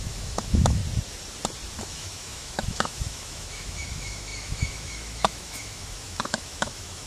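Outdoor background with scattered sharp clicks and taps and a brief low rumble about half a second in. Faint thin high calls sound in the middle and again near the end.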